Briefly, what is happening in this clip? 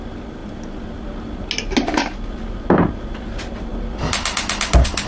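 A glass bottle of tomato passata is handled and poured over fish and vegetables in a stainless steel pot. The bottle knocks and clinks against the pot, with a short noisy stretch of the sauce pouring and splatting.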